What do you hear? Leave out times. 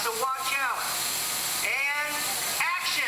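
Hiss of a water jet spraying, with a voice talking over it for much of the time.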